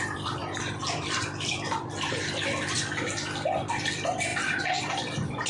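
Water bubbling and churning from a small 7-watt AC submersible aquarium pump as it blows a stream of air bubbles into the tank, with a faint steady hum beneath.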